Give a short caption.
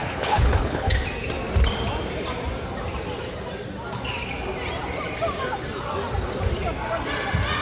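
Badminton play in a large hall with a wooden floor.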